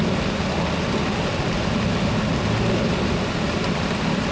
Walking Festival of Sound
13 October 2019
Sheltering in trees in heavy rain
13 October, 15:45